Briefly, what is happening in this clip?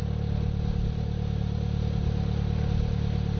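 Polaris Slingshot's engine idling steadily, a low even hum.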